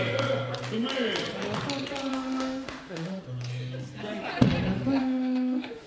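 Voices and held notes in a large, echoing hall, with many short sharp taps and one heavy thump about four and a half seconds in.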